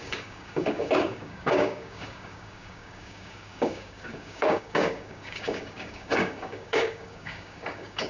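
Irregular sharp plastic clicks and knocks, about a dozen, as the parts of a Philips AquaTrio cordless wet-and-dry vacuum are handled and fitted together at its dock.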